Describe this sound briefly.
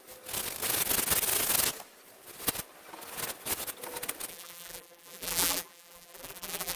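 Paintbrush strokes laying water-based varnish onto grooved wooden decking boards.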